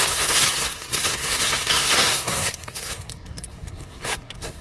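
Plastic packaging crinkling and rustling as a fabric makeup bag is pulled out of its wrapper. This is followed by quieter handling and a few small clicks as the bag's zipper is worked.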